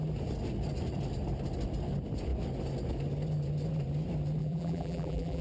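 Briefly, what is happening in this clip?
V8 engine of an I-beam Ford Ranger off-road truck running hard at speed, its pitch rising and falling with the throttle, over loud, steady rumble from the tyres and chassis on dirt, heard from inside the cab.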